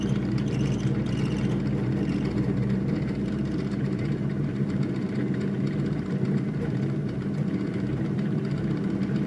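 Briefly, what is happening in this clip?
Milling machine spindle running steadily, its freshly resharpened 6 mm end mill cutting a test slot in a metal block: a constant mechanical hum.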